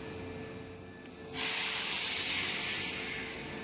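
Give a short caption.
Stopped Hankyu electric train venting compressed air.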